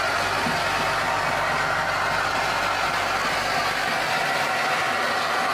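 Steady hiss of air being pumped into a mild hyperbaric chamber as it pressurises toward about 1.4 atmospheres, with a faint low hum underneath.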